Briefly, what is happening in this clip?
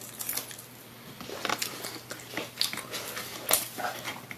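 Cooked lobster body being pulled and picked apart by hand: faint, scattered cracks and snaps of shell, with chewing in between.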